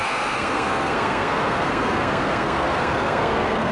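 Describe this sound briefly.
Geese honking.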